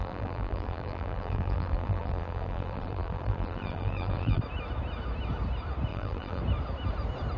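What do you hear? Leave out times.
Wind buffeting the microphone with a low rumble.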